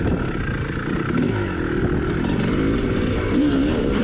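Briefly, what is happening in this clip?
Single-cylinder two-stroke dirt bike engine of a 2001 Kawasaki KX250 being ridden on a trail, its pitch rising and falling again and again as the throttle is opened and closed through the gears.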